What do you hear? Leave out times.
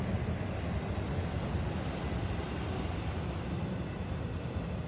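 Freight train of autorack cars rolling past.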